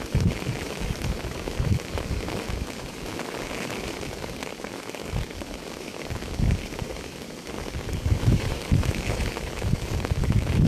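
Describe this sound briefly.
Steady rain falling, an even hiss.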